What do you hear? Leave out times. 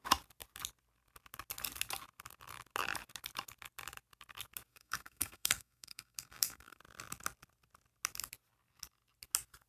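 Hands working a small doll loose from its plastic packaging.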